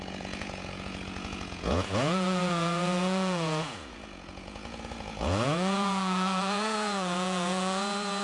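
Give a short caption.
Husqvarna 562 XP two-stroke chainsaw cutting into a conifer trunk at full throttle, its pitch wavering slightly under load.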